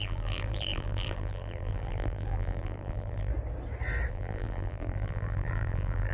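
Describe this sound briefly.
Birds calling.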